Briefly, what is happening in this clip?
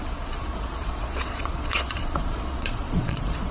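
Scattered sharp clicks and taps, about half a dozen, from an Mlife 120S vape box mod being handled, over a faint low hum.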